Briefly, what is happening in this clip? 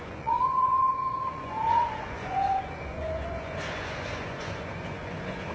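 Common potoo singing: a mournful series of four whistled notes, each lower than the one before.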